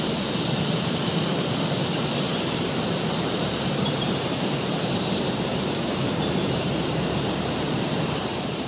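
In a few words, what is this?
intro sound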